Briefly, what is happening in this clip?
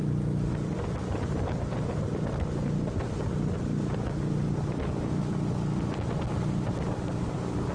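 Motorboat engine running steadily at speed while towing a tube, with the wake water rushing and wind buffeting the microphone.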